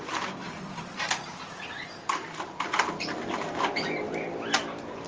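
Steel hand trowel scraping and slapping wet cement plaster onto a concrete pond wall, with irregular sharp clicks of the trowel every second or so.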